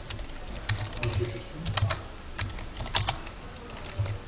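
Typing on a computer keyboard: irregular keystroke clicks in short runs, a few louder than the rest.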